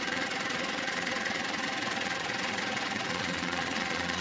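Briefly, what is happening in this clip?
SYZG wheel loader's diesel engine running steadily, freshly serviced.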